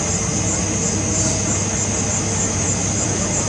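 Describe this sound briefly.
Crickets chirping in a steady, high, evenly pulsing trill, over a faint low hum.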